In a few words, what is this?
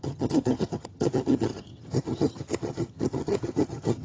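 hand saw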